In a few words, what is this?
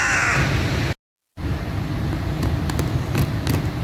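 crow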